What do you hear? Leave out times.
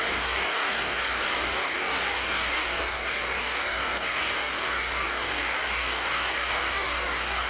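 Studio audience applauding steadily, with a faint voice or whistle rising and falling a couple of times.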